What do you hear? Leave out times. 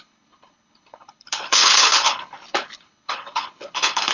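Hard plastic Nerf gear clattering as it is handled and rummaged through.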